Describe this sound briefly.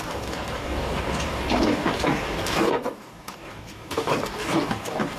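Irregular splashes and sloshes as bare feet step through shallow water in an inflatable vinyl paddling pool.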